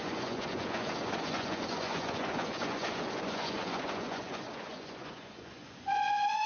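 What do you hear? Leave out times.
Steam-hauled train running, heard from an open carriage window as a steady noise of wind and wheels.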